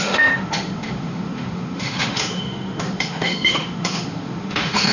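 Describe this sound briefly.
Small stainless steel toy pots, lids and bowls clinking and clattering as they are picked up and set down, in irregular knocks.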